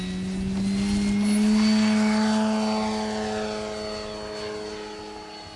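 Electric scale RV-4 model's brushless motor driving a 17x12-inch propeller at takeoff power: a steady propeller buzz that rises a little in pitch and grows louder as the plane lifts off and passes, loudest about one and a half seconds in, then fades as it climbs away.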